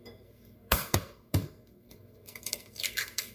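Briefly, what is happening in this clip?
Light, sharp clicks and taps of kitchen items being handled on a countertop: a few single clicks.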